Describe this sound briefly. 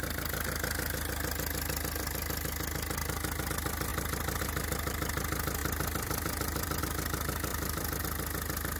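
Citroën 1.6 HDi four-cylinder turbodiesel idling steadily, heard up close, with a fast, even diesel knock.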